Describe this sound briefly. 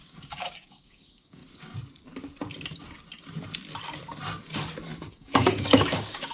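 Central heating inhibitor glugging out of an upturned plastic bottle into the open top of an Adey MagnaClean Micro2 magnetic system filter, dosing the heating system.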